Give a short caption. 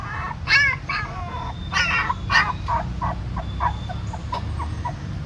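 Newborn puppies crying: short, high whimpers repeated throughout.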